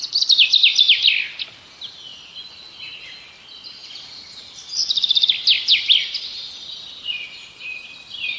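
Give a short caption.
A songbird singing.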